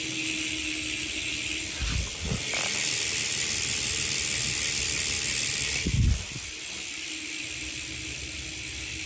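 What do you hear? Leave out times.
BMX rear hubs freewheeling as the wheels are spun: a BSD Revolution planetary-clutch freecoaster and a Profile Mini cassette hub, their clutch and pawls clicking in a fast, continuous high buzz.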